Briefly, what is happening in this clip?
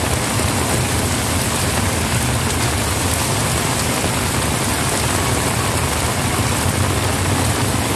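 Heavy rain pouring down on the street, a dense steady hiss, with a low steady rumble of idling motorcycle tricycles underneath.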